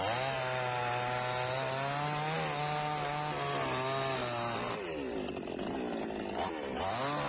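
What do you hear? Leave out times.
Small two-stroke chainsaw cutting logs, running at high revs.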